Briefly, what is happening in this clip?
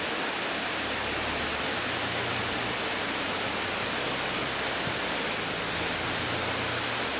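Waterfall: a steady rush of falling water splashing over rock.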